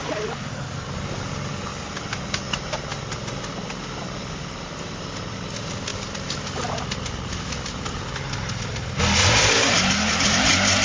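A small engine running steadily. About nine seconds in, the sound jumps to a louder, hissier level.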